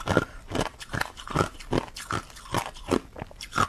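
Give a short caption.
Hard ice being bitten and chewed close to the microphone.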